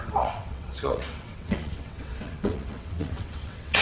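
Short, indistinct voice sounds and breaths from people grappling on a training mat, scattered through the few seconds, with a sharp slap near the end.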